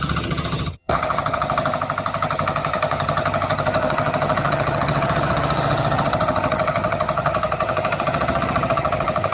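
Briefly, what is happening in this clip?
Kuliglig hand tractor's single-cylinder diesel engine chugging steadily with a rapid, even beat as it pulls through wet paddy mud.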